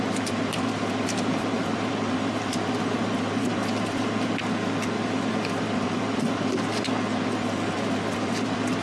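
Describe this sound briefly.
A steady low hum runs throughout, with scattered light clicks and rustles from paper pieces being folded and creased by hand.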